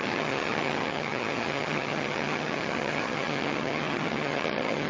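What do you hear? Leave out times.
Moscow metro 81-775/776/777 "Moskva-2020" train pulling out of the station and running off into the tunnel: a steady, loud rumble of wheels on rail and running gear.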